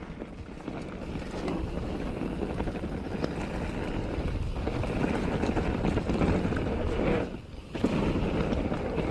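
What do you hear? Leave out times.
2016 YT Capra AL 1 mountain bike being ridden along a trail: wind buffeting the microphone over the rolling tyre noise, with frequent sharp clicks and rattles from the bike.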